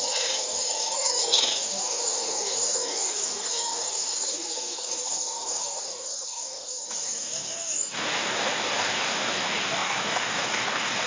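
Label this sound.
waterfall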